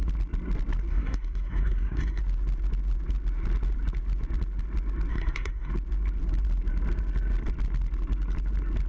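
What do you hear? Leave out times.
Continuous low rumble of wind buffeting and trail vibration on the microphone of a camera carried on a Niner Jet 9 RDO full-suspension mountain bike rolling along dirt singletrack.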